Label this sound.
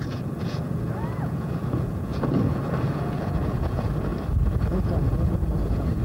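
wind and water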